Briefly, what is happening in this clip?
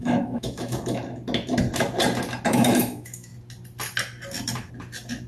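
Scattered small clicks, taps and rattles of hands working wires, a screwdriver and a plastic lampholder at a metal ceiling junction box.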